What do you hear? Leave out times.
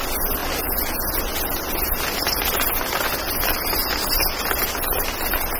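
Rainforest insect chorus of crickets and cicadas, a steady high-pitched shrilling with fast pulsing, over the soft hiss of light rain and dripping.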